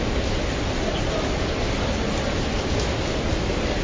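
Heavy rain falling, a steady, even hiss.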